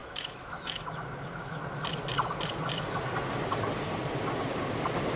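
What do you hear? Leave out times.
A train approaching along the line and passing.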